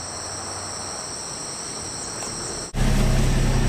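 Steady chorus of insects chirring with high, even tones. About three seconds in it cuts abruptly to a louder, steady low drone of a vehicle's engine and road noise heard from inside the cabin.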